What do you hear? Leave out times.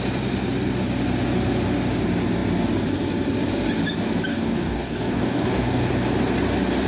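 Heavy diesel engines of a Caterpillar D5K crawler bulldozer and a hydraulic excavator running under load, their engine notes shifting in pitch now and then as the machines work.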